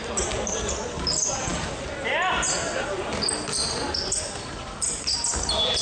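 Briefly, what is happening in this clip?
Basketball bounced and dribbled on a hardwood gym floor during a game, with short sneaker squeaks and shouted calls ringing in a large hall.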